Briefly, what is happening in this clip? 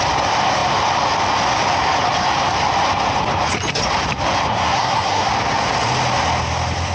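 Loud, steady tyre and wind noise under a moving Nissan truck, picked up beside the rear axle.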